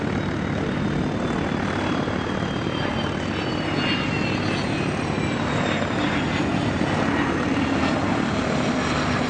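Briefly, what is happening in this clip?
Cessna CitationJet CJ1+ business jet landing, its twin Williams FJ44 turbofans giving a steady rushing roar.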